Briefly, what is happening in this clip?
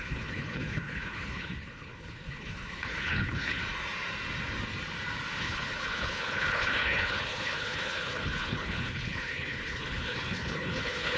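Twin-engine business jet taxiing, its rear-mounted turbofan engines running at low taxi power with a steady whine over a low rumble.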